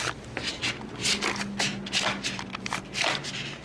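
Paper banknotes being counted by hand: a quick, irregular series of crisp flicks and rustles as the bills are thumbed through.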